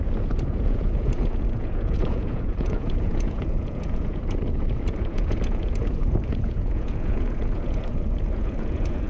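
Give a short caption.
Mountain bike ridden fast over a dirt trail: wind buffeting the microphone over the rumble of the tyres, with the bike rattling and clicking over bumps and roots.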